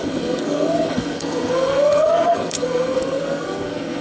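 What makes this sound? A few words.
vehicle engine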